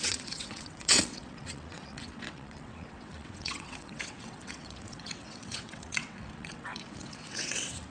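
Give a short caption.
Close-up mouth sounds of someone eating lechon roast pork with their hands: wet chewing, biting and lip-smacking, made of many short clicks.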